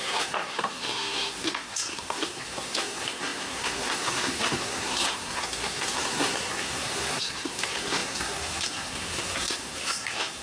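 People chewing vegetable side dishes close to the microphone: a run of wet, crisp crunching and mouth sounds, many short crunches one after another.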